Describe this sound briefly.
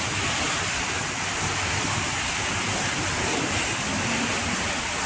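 Steady rushing water in a hippo pool: an even hiss that does not change.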